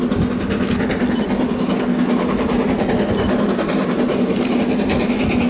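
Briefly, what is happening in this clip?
GWR Castle class four-cylinder 4-6-0 steam locomotive 7029 Clun Castle working hard up a steep gradient. Its exhaust grows steadily louder as it approaches.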